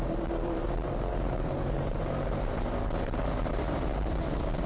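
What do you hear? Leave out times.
C8 Corvette's 6.2-litre V8 at wide-open throttle, accelerating hard from about 64 to 110 mph with one upshift from third to fourth gear, heard from inside the cabin. The engine note climbs in pitch over a heavy rumble of road and wind noise.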